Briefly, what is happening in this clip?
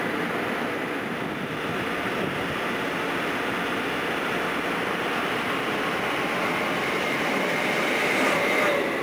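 Taiwan Railways E1000 push-pull Tze-Chiang express train running past at speed: a loud, continuous rush of wheels on rail and coaches.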